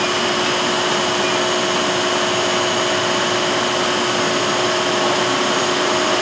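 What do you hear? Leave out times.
Steady whirring hum with several constant high whine tones, the kind given off by a standing electric multiple-unit train's auxiliary equipment and air-conditioning blowers.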